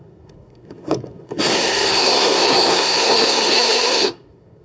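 Handheld power drill running steadily for just under three seconds and then stopping sharply, driving a fastener through a pre-drilled hole to lock a wooden rafter to a main beam. A short knock comes just before it starts.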